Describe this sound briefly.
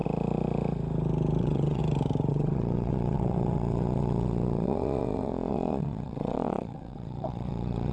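Enduro dirt bike engine running under way, ridden along a muddy track and heard from on board.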